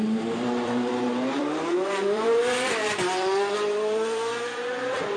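Red Ferrari sports car's engine accelerating hard, its pitch climbing steadily, dropping sharply about halfway, then climbing again, with a smaller dip near the end.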